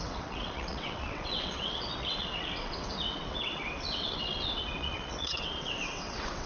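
A songbird singing a long run of short high notes, some stepping down in pitch, over a steady low background rumble. There is one sharp click about five seconds in.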